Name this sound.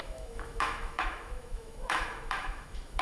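camera tripod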